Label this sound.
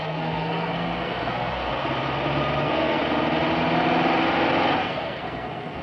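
vehicle engine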